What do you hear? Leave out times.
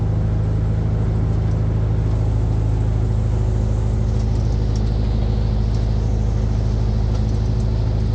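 Republic Seabee amphibian's single pusher piston engine running steadily, heard from inside the cockpit.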